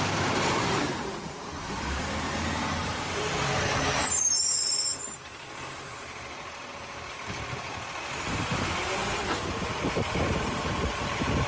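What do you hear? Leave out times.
Iveco side-loader garbage truck's diesel engine running as it moves along the kerb.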